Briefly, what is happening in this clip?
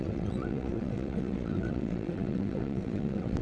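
Cabin noise inside an Airbus A319 rolling on the runway just after landing: a steady low rumble from the wheels and engines, with an even hum.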